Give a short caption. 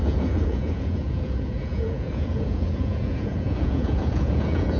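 Freight train cars rolling past at track level, the wheels running over the rails.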